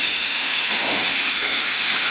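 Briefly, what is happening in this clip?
Milking-parlour vacuum system running: a steady hiss of air drawn through the milker hoses and teat cups as the units are handled, over a steady low hum.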